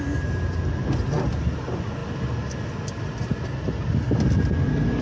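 Car engine and road noise heard from inside the cabin while driving slowly through a toll booth, a steady low rumble that grows louder in the last couple of seconds as the car pulls away, with a faint steady high tone and a few small clicks.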